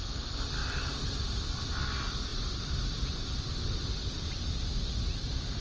Xinzhou 2nd St., Xinwu Dist. - Birds and Cicada Sound
Next to the baseball field, Cicada cry, birds sound, traffic sound
Xinwu District, Taoyuan City, Taiwan, 26 July 2017